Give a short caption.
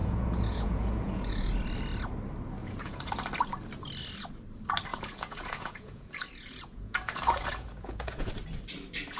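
Eurasian magpie bathing in a shallow dish of water: short, irregular bursts of splashing and wing flutters, on and off.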